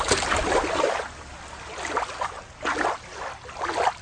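Water sloshing and splashing in uneven surges. About a second in, the sound turns duller, with fewer high tones, and a few separate splashy surges follow.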